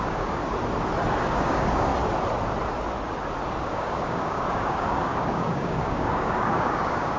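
A steady rushing noise with no clear pitch, swelling and easing every two to three seconds.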